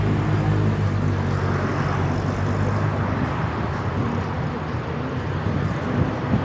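Car driving in slow city traffic: a steady low engine hum that eases off about halfway through, over continuous road and traffic noise.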